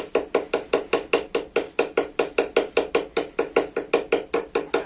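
Pen tip tapping quick dots onto a sheet of paper on a tabletop, about five or six even taps a second. This is the timed rapid-dotting hand test of the Motor Assessment Scale.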